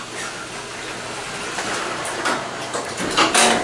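The sliding doors of a 1970s Otis hydraulic elevator car running closed, ending with a short thump as they shut near the end.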